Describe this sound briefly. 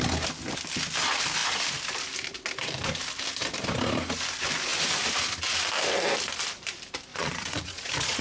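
Clear plastic wrap crinkling and crackling as it is cut and torn off a cardboard box, with irregular clicks and rustles throughout.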